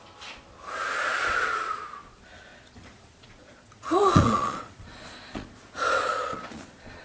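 A woman breathing hard and out of breath after vigorous painting: heavy breaths in and out, about half a second in, about three and a half seconds in and about five and a half seconds in. The loudest, about three and a half seconds in, is a voiced gasping sigh that falls in pitch.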